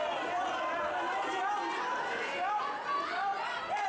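Fight crowd shouting and calling out over one another, many voices at once and none clearly made out.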